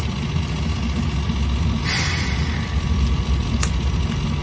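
Steady low background rumble, with a short hiss about two seconds in and a faint click or two near the end.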